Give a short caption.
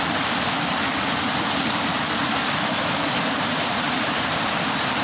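Water rushing steadily down a concrete fish ladder, spilling over its step weirs in a continuous, even rush.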